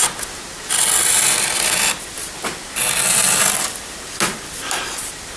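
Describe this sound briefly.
A kitchen knife with a rounded-off tip is drawn through thick upholstery leather along a straightedge, cutting a straight edge.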